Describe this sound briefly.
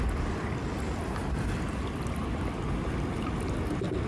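River water sloshing and gurgling through a mesh landing net held in the current.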